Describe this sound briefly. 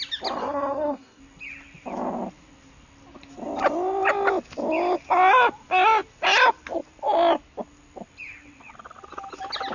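Hens calling in a nest crate.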